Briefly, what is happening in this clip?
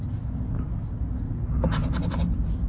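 A poker chip scratching the coating off a paper scratch-off lottery ticket, in about four short bursts of quick strokes with pauses between them.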